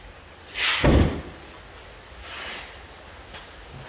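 Car bonnet shut with a single loud slam about a second in, a short swish just before it as it drops.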